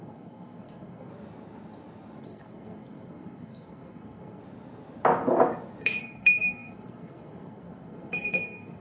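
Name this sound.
glass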